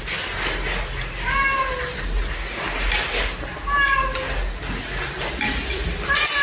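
A cat meowing three times, each meow short and a couple of seconds apart, with a sharp clack at the same moment as the last one near the end.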